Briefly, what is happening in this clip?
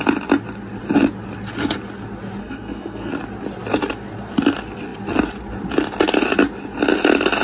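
Close-miked chewing of charcoal.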